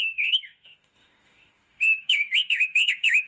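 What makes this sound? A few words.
songbird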